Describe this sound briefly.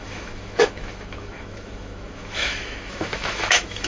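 Scattered light knocks, clicks and rustles of objects being handled.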